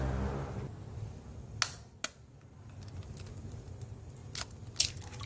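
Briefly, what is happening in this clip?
A kitchen knife blade tapping and cracking chicken eggshells over a bowl: a handful of sharp clicks.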